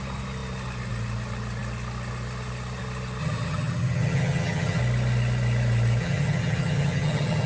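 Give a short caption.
Zenvo TSR-S's twin-supercharged V8 catching with a brief flare and settling into a steady idle.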